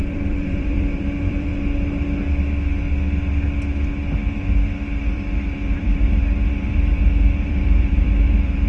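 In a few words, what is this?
airliner cockpit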